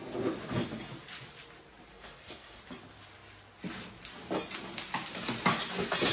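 A long, plastic-wrapped lift frame being slid and lifted out of a wooden crate: the plastic wrap crinkles, with irregular knocks and scrapes as the frame shifts. The handling is loudest over the last couple of seconds, ending in a heavy knock.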